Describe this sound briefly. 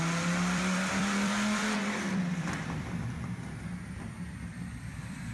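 Dodge Charger engine on a chassis dyno. It gives a series of short throttle blips.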